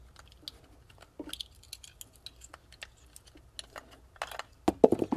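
Scattered light plastic clicks and rattles of a relay and wiring-harness connectors being handled and pushed into place, growing into a louder clatter in the last second.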